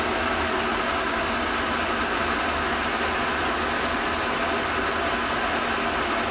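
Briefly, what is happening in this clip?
Pacemaker engine lathe turning steel with a CNMG carbide insert (ASZLBYM) at 615 RPM, taking a light 10-thousandths cut at 5 thousandths per revolution feed. The lathe runs steadily while the tool cuts, with several steady tones over an even machine noise.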